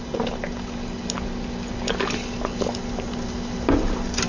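Drinking sparkling water from an aluminium can: small wet gulping and swallowing sounds over a faint steady hum, then one sharp knock about three and a half seconds in as the can is set down on the tray.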